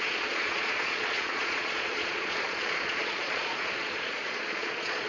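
Audience in a hall applauding steadily, a dense, even clapping that eases off slightly near the end.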